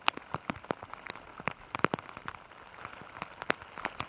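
Rain: scattered raindrops ticking irregularly close to the microphone over a faint hiss of falling rain, with a quick run of louder drops near the end.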